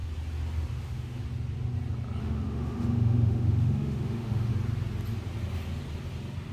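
A motor vehicle's engine running as a low rumble, growing louder about two and a half to three and a half seconds in and then easing off.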